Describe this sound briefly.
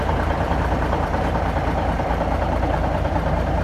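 1971 Kenworth W923A truck's diesel engine idling steadily.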